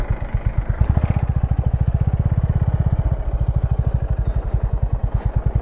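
Motorcycle engine running at low revs, a fast, even pulsing of its firing strokes, a little louder from about a second in.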